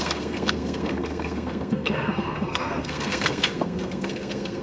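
A man chewing a big bite of a burger, with small clicks and crinkles of its paper wrapper, over a steady low hum in a car cabin.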